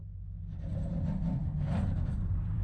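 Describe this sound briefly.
Small hydraulic excavator's engine running with a steady deep drone that shifts as the boom and bucket are worked through a dig cycle, with scattered knocks and clanks, heard from inside the open cab.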